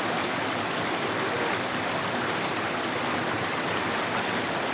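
A small rocky stream rushing over riffles and little cascades, a steady even wash of water.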